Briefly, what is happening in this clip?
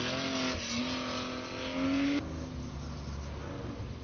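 Historic rally cars, among them early Porsches, driven hard past one after another on a dirt stage, engines revving up and dropping back again and again with each gear change and lift off the throttle.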